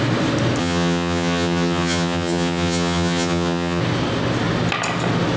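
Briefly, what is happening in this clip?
Heavy meat cleaver chopping through a goat's rack and ribs onto a cutting board: a dozen or so sharp, irregular whacks, the loudest clustered in the latter half, over a steady background hum.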